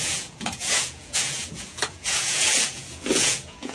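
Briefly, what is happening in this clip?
A person chewing a small, hard fried mini samosa close to the microphone: a string of irregular crisp crunches.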